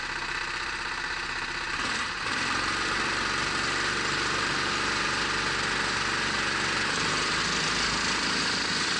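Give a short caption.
Onboard sound of a Formula 270 racing kart on track: its engine revving up and down through the gears and corners, largely buried under steady wind and spray noise on the camera.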